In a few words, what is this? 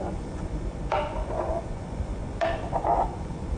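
milk jug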